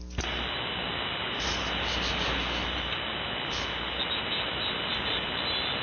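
Steady static hiss of 75-metre band noise from a radio receiver, with no station talking. It comes up about half a second in as the transmitter unkeys, is cut off above about 4 kHz by the receive filter, and carries a faint high steady tone near its top.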